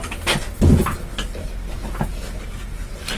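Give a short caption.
Scattered light clicks and knocks of a plastic chuck guard being handled and fitted onto a bench drill's spindle housing.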